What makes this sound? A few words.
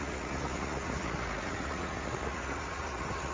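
tractor engine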